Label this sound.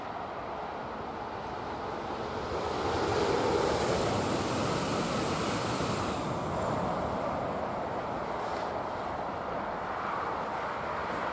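train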